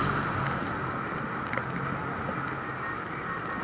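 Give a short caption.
Wind and road noise rushing over a cheap action camera's built-in microphone, mounted on the handlebars of a moving bicycle.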